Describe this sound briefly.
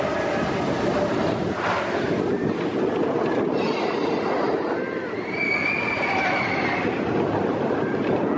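Roller coaster train rolling along its steel track, with steady wheel rumble and rattle.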